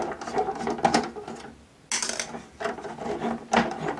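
Screwdriver undoing small screws in the plastic hull of a vintage Kenner Slave One toy: a run of irregular clicks and scrapes of metal on plastic, with a brief pause about halfway and then a sudden louder rattle.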